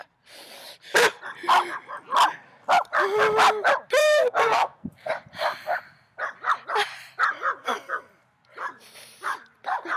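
Several dogs barking loudly in a rapid string of short barks.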